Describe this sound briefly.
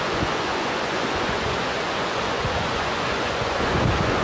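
Shallow, rocky river rushing over rapids: a steady, even rush of water.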